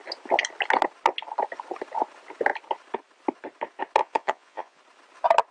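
A plastic food pouch of freeze-dried meal with hot water in it, crinkling and rustling in many irregular crackles as it is stirred and kneaded by hand, with a dense flurry of crackles about five and a half seconds in.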